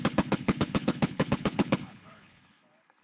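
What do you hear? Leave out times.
M2 .50-caliber heavy machine gun firing three bursts.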